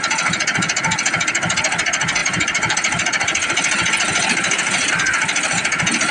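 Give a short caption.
Massey Ferguson 265 tractor's four-cylinder diesel engine idling with a steady, rapid clatter.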